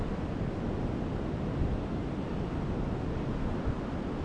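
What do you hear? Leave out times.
Mediterranean surf washing onto a beach, a steady rush of breaking waves.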